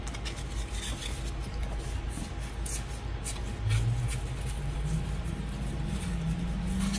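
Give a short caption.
Football trading cards being handled and flipped through by hand: faint, scattered clicks of card edges and light rubbing.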